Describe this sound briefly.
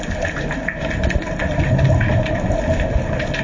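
Underwater sound picked up through a camera's waterproof housing.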